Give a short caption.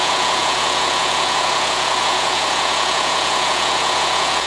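Underfloor diesel engines of JNR KiHa 40-series railcars idling close by: a steady hum with a held mid-pitched tone.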